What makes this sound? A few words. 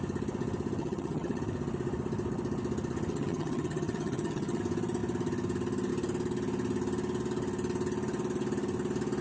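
boat engine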